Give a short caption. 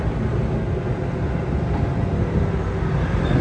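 Tractor-driven straw bale chopper running, its rotor and fan blowing chopped straw out of the chute, over a low steady hum.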